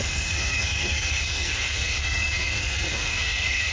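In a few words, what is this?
cicadas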